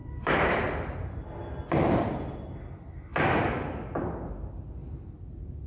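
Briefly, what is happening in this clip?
Kitchen knife chopping down onto a plastic cutting board in slow single strokes.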